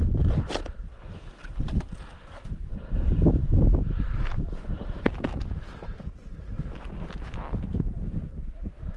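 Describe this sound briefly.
Wind buffeting the microphone in a steady low rumble, with irregular crunching of snow and rustling of gloves and clothing as fishing line is handled.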